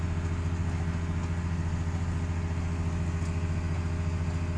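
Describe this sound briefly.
John Deere tractor's diesel engine running steadily while pulling a corn planter across a field, heard from inside the cab as a low, even drone.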